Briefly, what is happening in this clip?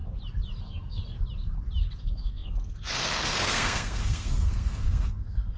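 Two clip-on fireworks igniters firing together on a single cue.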